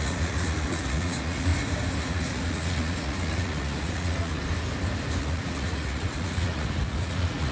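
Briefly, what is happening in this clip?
Container flat wagons of a long freight train rolling past, a steady loud rumble of wheels on rail with scattered clicks as the wheels cross rail joints.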